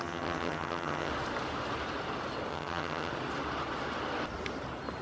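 Steady rain on the barn roof, an even hiss with a few faint drips and ticks; it grows a little quieter about four seconds in.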